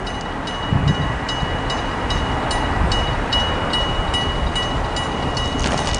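Gakunan Railway electric train running, a low rumble that grows about a second in. Over it a high ringing tone pulses about twice a second.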